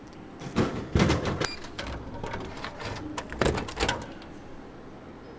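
Clattering and rustling of handled items, in two bursts: one about half a second in and another near three and a half seconds in.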